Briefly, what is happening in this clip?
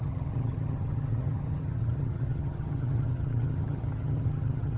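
An engine running steadily at low revs: a deep, continuous hum that throbs unevenly.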